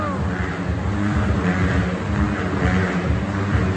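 Motorcycles running inside a steel-mesh globe of death, their engines a dense, pulsing drone.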